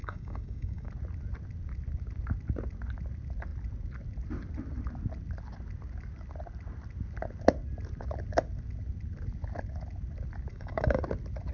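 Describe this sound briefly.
A Weimaraner–Labrador mix dog biting and chewing a hard biscuit treat.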